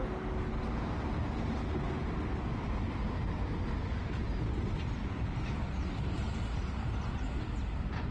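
Steady low rumble of road traffic from a nearby city avenue, with no distinct events standing out.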